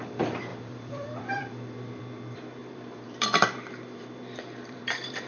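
A domestic cat gives a short meow about a second in, amid a few sharp knocks and clinks as glass bottles are handled, the loudest about three and a half seconds in.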